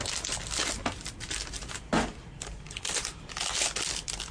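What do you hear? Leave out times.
Hands opening a trading-card box and crinkling its foil pack wrapper: irregular crackles and rustles.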